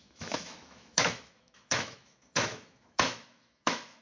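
Meat cleaver chopping through the neck of a whole plucked duck onto a round wooden chopping block: a steady series of sharp chops, about one every two-thirds of a second.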